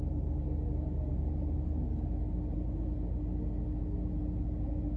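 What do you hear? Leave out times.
Car ferry's diesel engine droning steadily, heard from inside the passenger cabin.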